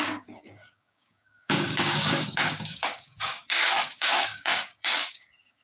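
Steel ladle scraping and knocking against an iron kadai as dry-roasted whole spices are scooped out, with the pan clattering as it is shifted and tilted on the gas stove. There are a few separate knocks at first, a busy stretch of scraping and clatter in the middle, and one last clatter near the end.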